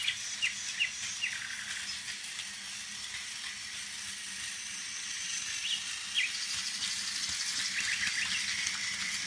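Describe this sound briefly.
Motorized toy Thomas the Tank Engine running on plastic track: a steady buzzing whine from its small electric motor and plastic gears as it pulls a train of six cargo cars, with a few sharp clicks from the wheels and couplings passing over track joints.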